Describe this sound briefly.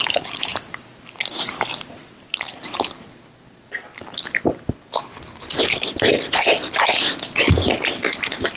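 A Samoyed crunching and chewing dry kibble close to the microphone: dense runs of sharp crunches broken by a few short pauses.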